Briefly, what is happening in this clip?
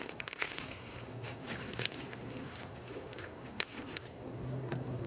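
Wood being sawn by hand in repeated back-and-forth strokes, with many scattered sharp clicks and snaps.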